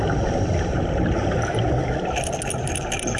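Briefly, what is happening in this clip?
Scuba diving heard through an underwater camera: a muffled, steady rumble of regulator breathing and exhaled bubbles.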